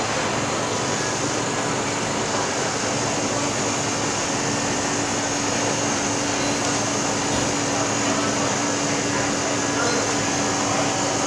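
Steady hum and whoosh of shop refrigeration and ventilation machinery running, with a faint low steady tone that comes in about two and a half seconds in and fades out near the end.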